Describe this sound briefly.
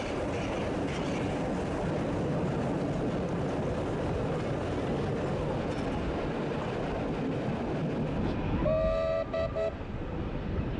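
Heritage train running steadily, heard from an open carriage window: a continuous rumble of wheels on the track with clickety-clack.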